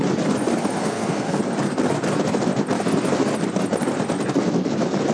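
Car driving along with wind buffeting the microphone: a steady, rapidly fluttering rumble of wind and road noise.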